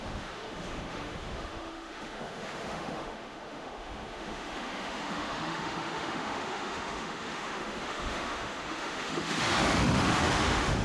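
Small waves breaking and washing up on a sandy beach, with wind buffeting the microphone. A louder rush lasts about a second near the end.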